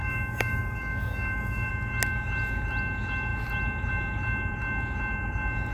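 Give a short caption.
Railroad grade crossing warning bell ringing steadily as the crossing activates for an approaching train, over a steady low rumble, with a few faint clicks.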